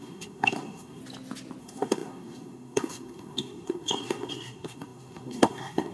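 Tennis balls struck by rackets and bouncing on the court during a rally: sharp knocks every second or so, some much louder than others, over a steady low hum.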